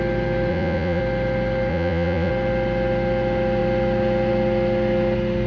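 XYZprinting da Vinci 3D printer running, with a steady whine of several held tones from its stepper motors and a low hum as the print head moves slowly and smoothly along the x-axis rods. The x-axis has been repaired by resoldering its optical sensor wires.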